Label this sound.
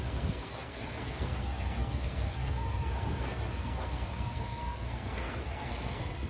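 motorboat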